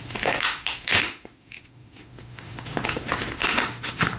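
Clear plastic packaging bag crinkling and rustling in the hands as it is opened and a small replacement gun part is taken out. The sound comes in two bouts with about a second of near quiet between them.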